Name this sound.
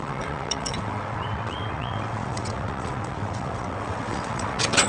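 tractor starter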